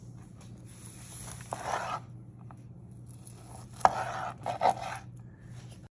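A long knife slicing through a rack of smoked ribs on a cutting board: several separate sawing cuts through the crusty bark and meat, with one sharp knock of the blade a little over halfway through.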